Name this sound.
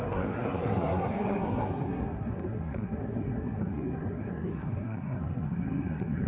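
traffic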